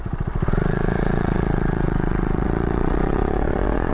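KTM Duke 250's single-cylinder engine accelerating the bike away from low speed. At first the separate firing pulses can be picked out, then under more throttle about a second in it becomes a louder, steady pull.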